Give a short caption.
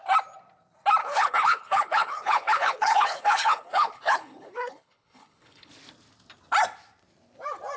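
Dogs barking in fast runs of short barks.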